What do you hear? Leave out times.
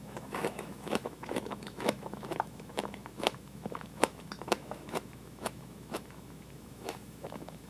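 Mouth chewing whipped cream and strawberries, with bouts of wet clicks and smacks separated by quieter stretches.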